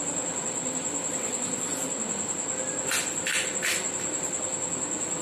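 A cricket trilling steadily at a high pitch. About three seconds in come three short, crisp cracks, a fuchka shell being broken by hand.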